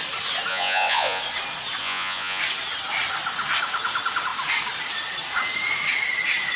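Small birds chirping over a steady high insect drone, with a rapid pulsing trill about two and a half seconds in that lasts a second and a half.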